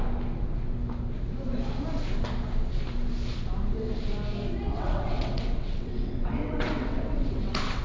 New Taipei City Art Center, Taiwan - In the gallery
In the gallery, Electrician under construction